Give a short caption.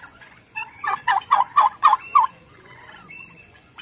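Domestic turkey toms gobbling.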